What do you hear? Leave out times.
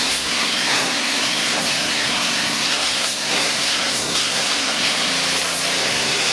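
Self-serve car wash pressure wand spraying water, a steady hiss, with a steady low hum underneath.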